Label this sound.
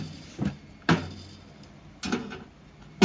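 rivet gun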